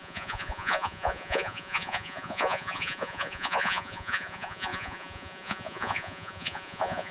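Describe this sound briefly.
Water trickling and lapping in small, irregular splashes and drips.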